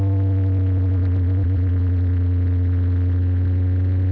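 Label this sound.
race car engine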